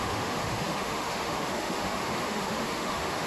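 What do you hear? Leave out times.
Shallow rocky stream rushing and splashing over small cascades between boulders, a steady, even rush of water.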